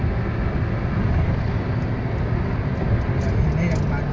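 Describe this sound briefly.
Car interior road noise while cruising on a motorway: a steady drone of engine and tyres with a low hum.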